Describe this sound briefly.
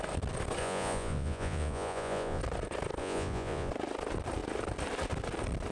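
ADAC Airbus H145 rescue helicopter running up and lifting off.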